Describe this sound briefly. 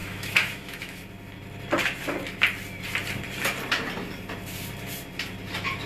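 Kitchen clatter: irregular light knocks, clicks and scrapes of dishes and utensils being handled on a worktop, over a low steady hum.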